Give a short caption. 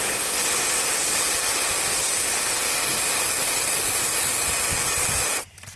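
Small electric Kärcher mini pressure washer spraying a jet of water onto an aluminium dinghy's hull.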